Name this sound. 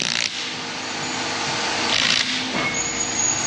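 machinery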